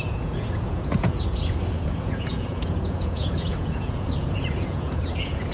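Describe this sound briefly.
Small songbirds chirping, short high calls scattered throughout, over a steady low background rumble.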